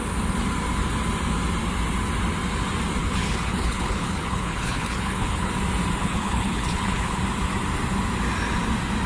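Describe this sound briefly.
PKP Cargo ET22 electric freight locomotive and its train of open coal wagons passing at close range: a steady rumble of wheels on rail, with a thin steady whine above it and a few faint clicks.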